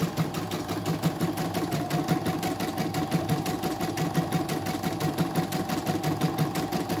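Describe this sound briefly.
CNY portable computerized embroidery machine stitching a design: the needle strikes in a rapid, even rhythm over a steady motor hum. It is running a test stitch-out after repair for untidy embroidery, going smoothly without the thread breaking.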